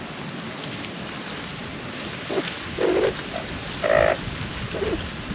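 Australian magpies making a few short, low calls close by: several brief calls in the second half, the loudest two about a second apart, over a steady background hiss.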